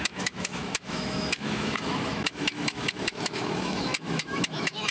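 Hand hammer striking a piece of sheet metal held on a block, a quick run of sharp metallic blows about five a second, thinning out for about a second and a half after the first second, as the panel piece is hammered into shape.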